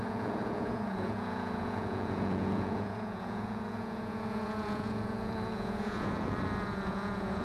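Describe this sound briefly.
Quanum Nova quadcopter's brushless motors and propellers whining steadily, heard close up from aboard the craft in flight. The pitch shifts up and down as the throttle changes.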